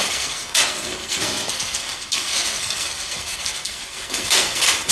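Metallic clicks and rattles from a stainless-steel dog cage as a Rottweiler moves against its bars: a sharp knock about a second in and another a little after two seconds, then a quick run of clicks near the end.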